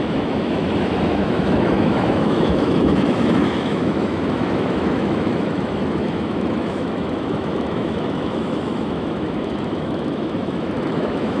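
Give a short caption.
Rough surf breaking over rocks: a continuous rush of sea water.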